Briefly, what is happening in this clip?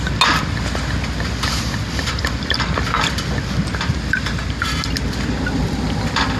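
Sake poured from a glass bottle into a ceramic cup, with a few clicks and knocks of bottle and cup on a perforated stainless-steel camp table.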